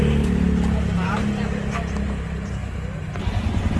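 Small motorcycle engine of a Philippine tricycle (motorcycle with sidecar) running close by, a steady hum. Near the end the engine picks up into a louder, quicker, even pulsing beat as the tricycle gets under way.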